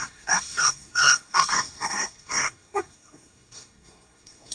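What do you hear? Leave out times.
Three-week-old Pembroke Welsh Corgi puppies squeaking and whimpering as they wrestle and mouth each other.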